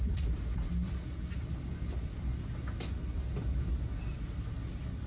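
Inside the cabin of a moving NJ Transit Multilevel commuter coach: a steady low rumble from the wheels and running gear on the track, with a couple of sharp clicks, the clearest about three seconds in.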